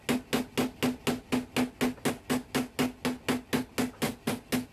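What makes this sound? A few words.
power hammer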